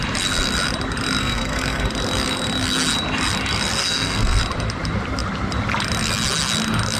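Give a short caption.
Fishing reel clicking and whirring steadily while a hooked bream is played in on the line.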